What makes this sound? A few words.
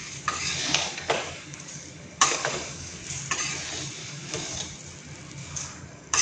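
stirring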